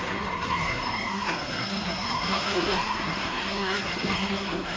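JR Freight container wagons rolling past on steel rails: a steady wheel-on-rail rumble with thin, high steady squeal tones from the wheels.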